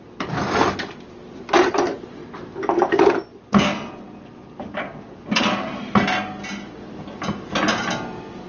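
Metal baking tray and rack of a toaster oven being handled: a series of irregular clatters, knocks and short scrapes of metal.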